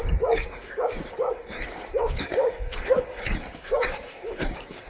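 An animal calling over and over in short, pitched yelps, about two or three a second, with faint footsteps on dry leaves.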